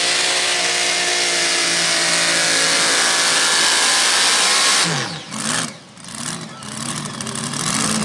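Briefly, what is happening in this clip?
Mini rod pulling tractor's engine idling.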